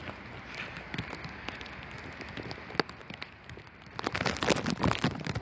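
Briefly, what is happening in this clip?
Heavy rain driven by strong wind: a dense patter of raindrops striking close to the microphone.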